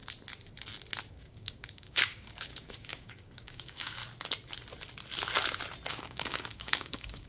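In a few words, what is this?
foil wrapper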